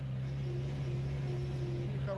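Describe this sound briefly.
UAZ off-roader's engine running steadily under way, a loud low drone with two brief dips, as it drives along a wet, rutted dirt track.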